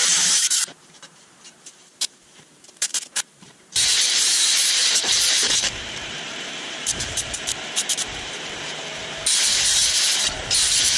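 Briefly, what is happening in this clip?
Metal fabrication noise.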